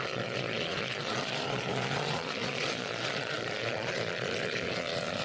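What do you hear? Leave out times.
Race motorcycle engines running hard on the circuit, several at once, their pitch drifting up and down as the bikes rev and pass.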